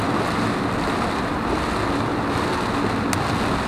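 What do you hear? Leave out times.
Steady road noise inside a car driving through heavy rain on a wet highway: tyres running through water on the road.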